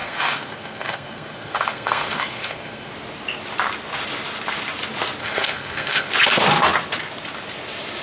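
A ferret shifting about in a wire letter basket on a door, rustling the paper leaflets under it in soft scattered bursts, with one much louder rustle and clatter about six and a half seconds in as it climbs out of the basket.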